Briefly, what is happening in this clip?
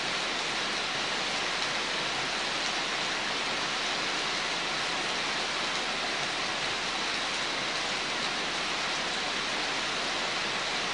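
Steady rain falling on a corrugated metal roof overhead and on the wet ground, an even unbroken hiss with no let-up.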